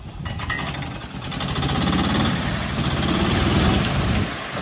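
Utility buggy's engine labouring as it tows a felled tree log on a rope, growing louder about one and a half seconds in and easing off near the end.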